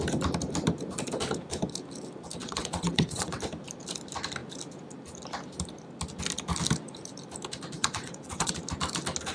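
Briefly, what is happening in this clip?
Typing on the Aftershock Apex 17 laptop's built-in mechanical keyboard with brown tactile switches: a continuous run of rapid key clicks, as quiet as any normal keyboard with brown switches.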